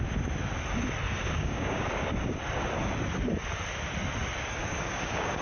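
Wind buffeting the microphone of a camera carried by a skier going downhill, mixed with the hiss of skis sliding over snow. The rushing is loud and steady throughout.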